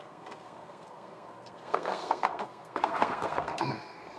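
A clear plastic storage tub full of small plastic paint bottles being handled and moved, the bottles clattering in two bursts of about a second each near the middle.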